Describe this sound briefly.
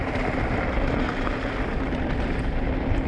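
E-mountain bike riding over a gravel dirt trail: tyres crunching and rolling over loose stones with steady wind rush, and a faint steady hum from the bike's electric motor.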